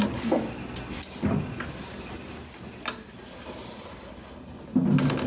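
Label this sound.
knife and fork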